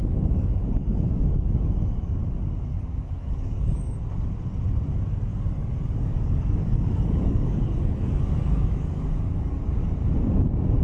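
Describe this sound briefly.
Motorcycle engine running while riding, with wind noise on the microphone.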